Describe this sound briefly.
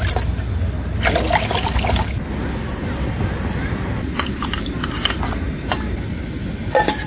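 Crickets chirring steadily in the night, with a few sharp clinks of camp cookware.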